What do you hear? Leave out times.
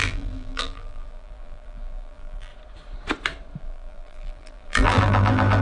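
Astra pillar drill press's electric motor and belt drive running with a steady hum and a fast fine ticking.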